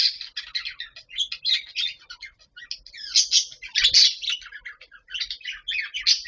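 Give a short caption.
Budgerigars chattering and warbling without pause in many rapid chirps.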